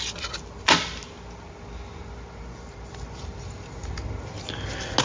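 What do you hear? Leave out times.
A trading card being slipped into a clear plastic sleeve: light plastic rustling and small clicks.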